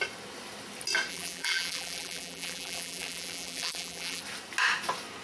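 Spaghetti carbonara being tossed in a ceramic bowl with a metal spaghetti server and a wooden spatula: irregular clinks and scrapes of the utensils against the bowl over the soft stirring of the wet pasta.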